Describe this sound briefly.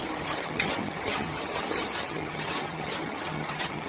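A metal spoon scraping and clinking against a steel mesh sieve as flour is pushed through it into a bowl: a run of irregular scrapes and taps.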